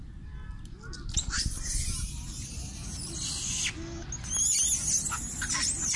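Long-tailed macaques giving high, wavering squeals, several in a row from about halfway in, after a brief rush of noise about one and a half seconds in.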